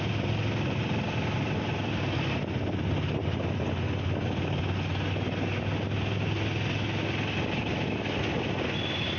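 A vehicle engine running steadily, with wind rushing over the microphone as it travels along the road.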